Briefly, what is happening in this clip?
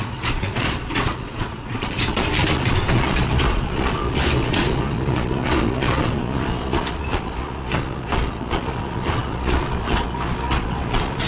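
Narrow-gauge passenger train running along jointed track: a steady low rumble with irregular clicks and knocks of the wheels over rail joints, heard from the carriage's open end platform.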